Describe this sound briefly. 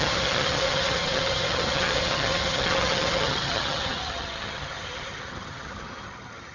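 Electric motor and propeller of a FunJet RC plane heard from a camera riding on the plane, with rushing wind over the microphone.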